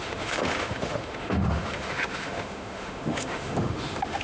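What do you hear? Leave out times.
Car driving over a rough dirt road, heard from inside the cabin: a steady rumble of road noise with scattered knocks and rattles as it bumps along.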